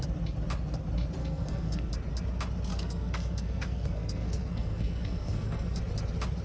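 Harley-Davidson V-twin touring motorcycle engine running with a steady low rumble, with irregular short ticks over it.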